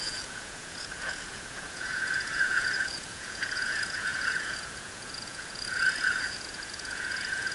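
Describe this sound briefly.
Spinning reel being cranked in short bursts during a lure retrieve.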